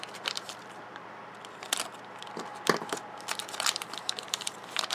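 Thin plastic wrapper crinkling and tearing as it is pulled open by hand, in irregular crackles with a few sharper snaps.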